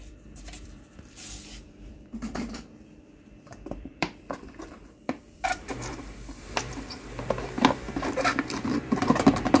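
Light clicks, knocks and scraping of a plastic bottle handled in a front-loading washing machine's plastic detergent drawer, growing busier and louder near the end.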